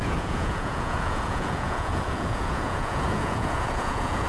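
Wind rushing over the microphone along with the running of a Honda CB500F's parallel-twin engine and the road noise of the motorcycle at highway speed. Near the end the sound changes to a steadier low hum.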